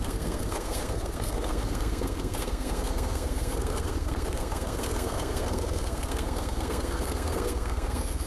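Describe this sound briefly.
Bajaj Pulsar 150 motorcycle's single-cylinder engine running steadily under a rider on a rough off-road track, a continuous loud low rumble with no change in pace.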